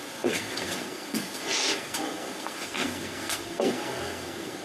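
Small workshop handling sounds: about five light clicks and knocks of parts being picked up and set down, with a short scrape or rustle about two seconds in and the sharpest knock near the end.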